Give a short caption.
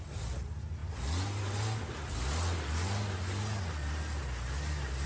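An off-road vehicle's engine revving up and down while rock crawling.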